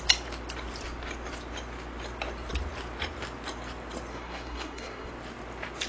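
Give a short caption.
A person eating jjamppong noodles close to the microphone.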